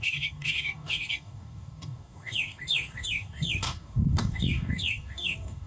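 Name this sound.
bird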